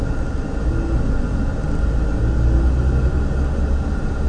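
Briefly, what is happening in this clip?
Coach's diesel engine idling with a steady low rumble.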